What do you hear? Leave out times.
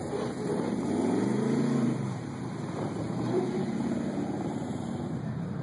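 Several Shelby V8 engines revving together, their notes overlapping as each rises and falls in pitch with repeated blips of the throttle.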